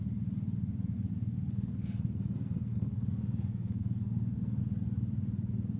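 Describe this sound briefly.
A small engine running steadily with a low, even hum, with a few faint clicks over it.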